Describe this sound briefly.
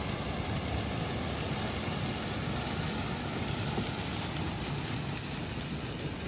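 John Deere combine passing close by while harvesting standing corn, its Geringhoff corn head pulling the stalks through the row units.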